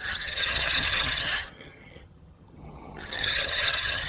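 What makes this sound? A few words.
fishing reel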